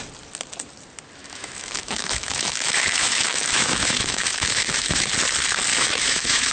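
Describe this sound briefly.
Clear plastic stretch wrap being pulled off its hand roll and drawn taut around trees, a continuous crackling, tearing hiss of the film peeling from the roll.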